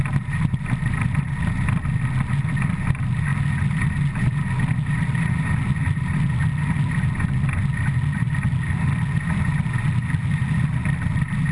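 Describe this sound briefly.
Steady running noise of the Škoda-built ČSD 475.179 steam locomotive's driving wheels, side rods and rails at about 100 km/h, heard up close beside the driving wheels. It is loud and unbroken throughout.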